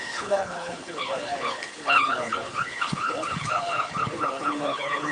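A flock of birds calling, many short repeated calls that overlap, growing busier from about two seconds in.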